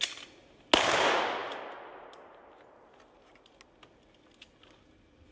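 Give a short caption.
Rifle fire.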